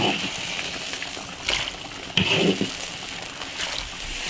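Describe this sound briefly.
Metal ladle scooping broth and stew out of a wok.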